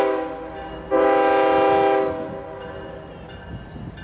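A CSX GE ES44AH freight locomotive's multi-chime air horn sounding two long blasts, the first ending about half a second in and the second following a moment later, over the low rumble of the approaching train.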